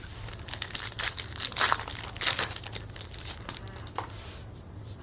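Foil wrapper of a trading card pack crinkling and tearing as it is ripped open by hand: a dense crackle, thickest about one and a half seconds in, that dies away to light card handling with a single small click.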